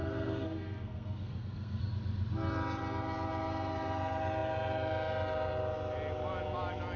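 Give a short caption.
Freight diesel locomotive's multi-chime air horn sounding the grade-crossing pattern.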